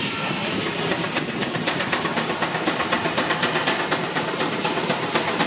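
Portable steam engine running, belted to a sawmill. Its exhaust beats quickly and evenly, several beats a second, with a burst of steam hiss right at the start.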